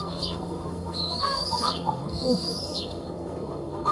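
Young pigeons squeaking: several high, thin whistled calls, three of them drawn out for about half a second, with short chirps between. A sharp click comes near the end.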